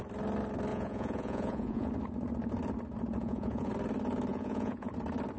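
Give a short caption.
Can-Am XMR ATV's V-twin engine running at low to moderate revs, its pitch wavering up and down with the throttle.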